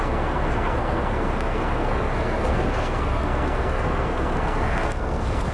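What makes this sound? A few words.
chicken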